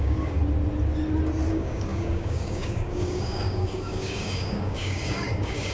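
MTR M-Train electric multiple unit heard from inside the car as it pulls away and gathers speed. A low rumble of wheels and car carries a traction motor whine that rises slowly in pitch. Thin, high wheel-on-rail squeals come in about halfway through.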